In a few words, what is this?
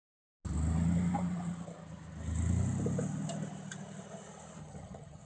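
car engine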